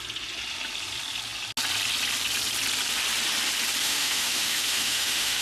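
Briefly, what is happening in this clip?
Marinated chicken legs deep-frying in hot oil in a large wok: a steady sizzle.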